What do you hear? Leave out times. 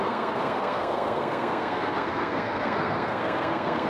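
A taxiing Boeing 747-8's four GEnx-2B jet engines at taxi power: a steady rumble and hiss as the aircraft rolls past.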